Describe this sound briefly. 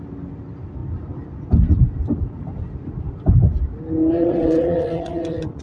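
Engine and road noise inside the cabin of a 2011 Acura TL with its 3.5-litre V6 under hard acceleration at highway speed.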